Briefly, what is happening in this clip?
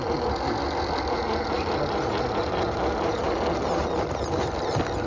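Electric motor and gearbox of a radio-controlled Jeep Cherokee scale crawler whining as it drives through snow.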